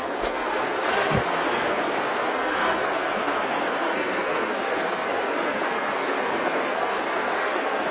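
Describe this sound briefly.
A small rocky brook flowing over stones in a steady rush of water.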